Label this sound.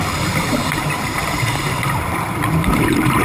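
scuba bubbles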